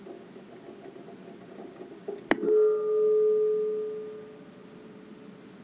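Onboard camera audio from an amateur high-altitude rocket: a steady low rush, then a single sharp snap about two seconds in, followed by a clear metallic ringing of the airframe that fades over about two seconds. The snap comes as a finned part separates from the rocket.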